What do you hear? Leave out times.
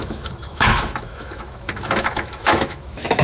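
Light clicks and a sharp knock.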